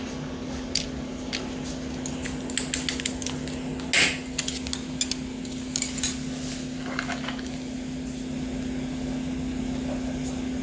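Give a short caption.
Scattered light clicks and taps of a Master Lock 570 padlock being handled.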